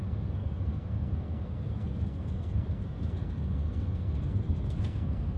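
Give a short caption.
Stadler FLIRT 3 electric multiple unit running along the line, heard from the driver's cab: a steady low rumble with a faint steady hum over it.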